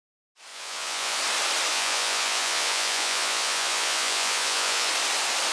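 Shallow river rushing over stones: a steady even hiss of running water that fades in from silence about half a second in.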